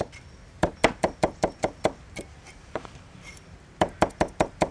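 Kitchen knife chopping red chillies on a wooden cutting board: two quick runs of sharp chops, about five or six a second, with a few single strikes between.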